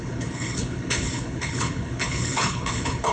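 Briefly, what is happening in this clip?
Metal kitchen utensils clattering and scraping against cookware at the griddle.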